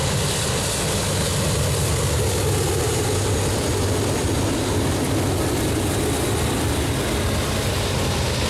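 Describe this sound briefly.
Freight train passing close by, led by two GE C44-9W (Dash 9) diesel-electric locomotives and a GE ES40DC (Gevo) pulling at the top of a grade.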